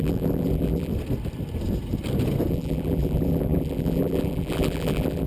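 Steady wind buffeting on the microphone of a handlebar-mounted camera while a road bike rolls along a rough paved road, with tyre noise underneath.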